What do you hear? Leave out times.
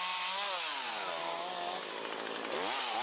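ZimAni 450 two-stroke chainsaw cutting through branches and brush.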